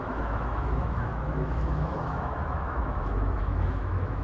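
City street traffic: a steady low rumble with an engine hum underneath.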